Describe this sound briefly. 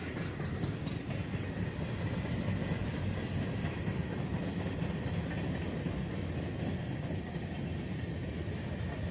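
Freight train cars rolling past: a steady rumble and clatter of steel wheels on the rail, with a thin high squeal from the wheels running above it.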